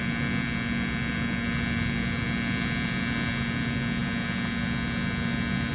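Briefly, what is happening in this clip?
AC TIG welding arc on thin 1/16-inch aluminum from a Titanium TIG 200. After a low hum.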